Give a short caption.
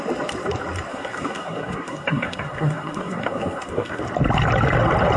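Scuba diver breathing through a regulator underwater.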